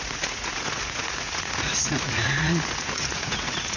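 Steady rain falling, with scattered single drop taps through it and one louder tap about two seconds in. A brief wordless voice sounds just after that tap.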